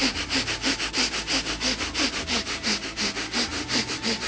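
A man doing rapid, rhythmic forced breaths through the nose, several a second, as a martial-arts breathing exercise for building energy.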